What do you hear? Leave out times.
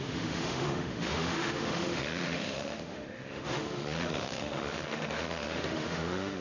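Motocross bikes racing past one after another, their engines revving up and down in pitch as the riders work the throttle through the track section.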